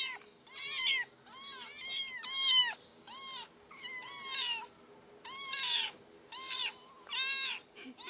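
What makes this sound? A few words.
kitten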